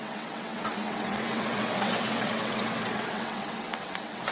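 Sausage frying in a pan, a steady sizzling hiss, with a few sharp clicks of metal tongs against the pan as the pieces are turned.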